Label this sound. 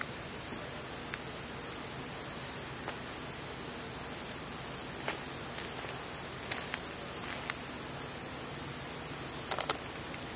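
crickets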